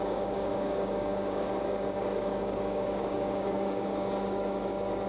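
A steady, unchanging mechanical hum of constant pitch.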